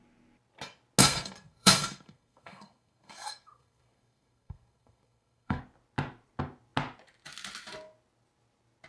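Metal loaf pan handled on a hard counter: two sharp clanks about half a second in, a few lighter knocks, then four quick knocks and a short scrape as the pan is slid off the baked loaf.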